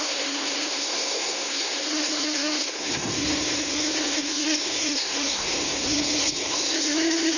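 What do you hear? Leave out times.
Electric angle grinder running continuously while it scours rust and grime off a steel frame.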